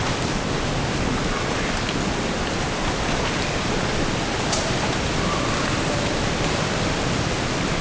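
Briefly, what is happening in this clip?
Strong wind through forest trees: a steady rushing hiss of leaves, with a couple of sharp ticks.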